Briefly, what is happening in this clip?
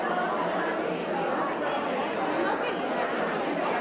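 Crowd of people seated at tables, many talking at once: a steady din of overlapping conversation with no single voice standing out.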